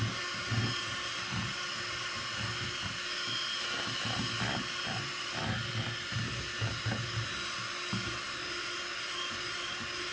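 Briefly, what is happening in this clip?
Electric hand mixer running steadily at speed, its beaters whipping powdered whipped-cream mix with milk in a bowl.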